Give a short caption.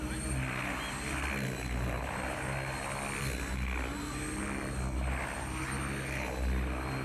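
Electric 700-size RC helicopter (TSA 700 with Spinblade 685 mm main blades) flying 3D freestyle.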